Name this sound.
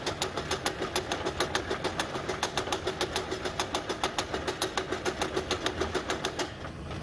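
power hammer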